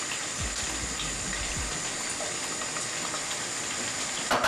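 Diced onions sizzling in hot palm oil in a steel pot, a steady hiss. A short loud clatter near the end.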